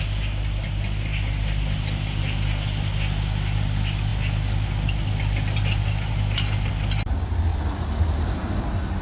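A steady low engine hum with faint ticks above it. About seven seconds in it cuts off abruptly and wind rushes on the microphone.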